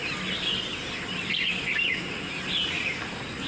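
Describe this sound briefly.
Natural ambience of small birds chirping in many short calls, scattered and irregular, over a steady high-pitched insect hiss.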